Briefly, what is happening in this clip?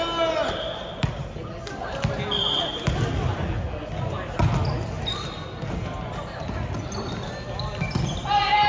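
Volleyball rally in a gym: a handful of sharp smacks of hands and arms striking the ball.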